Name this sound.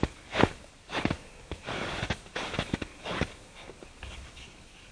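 footsteps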